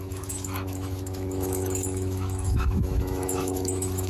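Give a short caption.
Siberian husky and yellow Labrador Retriever puppy playing tug of war with a rope toy, making dog noises as they pull.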